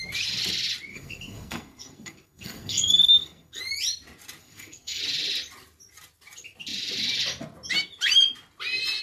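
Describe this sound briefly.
Young European goldfinch (Carduelis carduelis major) twittering.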